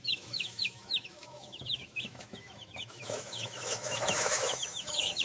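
Two-week-old chicks peeping steadily, a quick run of short, falling high peeps. Under them, dry pine shavings rustle as they are scooped by hand from a cardboard box and scattered, loudest a little past the middle.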